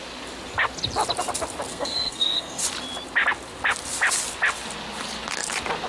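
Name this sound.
forest floor rustling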